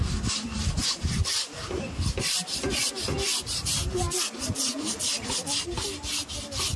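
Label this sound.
scrubbing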